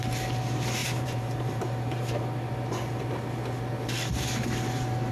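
Steady low hum with a faint steady higher tone, broken by a few light clicks and a soft knock a little past four seconds in.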